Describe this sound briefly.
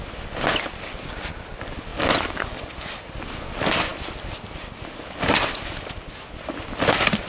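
A large Busse custom knife chopping into standing saplings.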